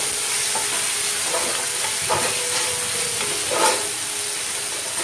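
Onions, green chillies and curry leaves sizzling in hot oil in a nonstick frying pan while a spatula stirs them, with a few short scrapes of the spatula against the pan, the loudest about two thirds of the way through.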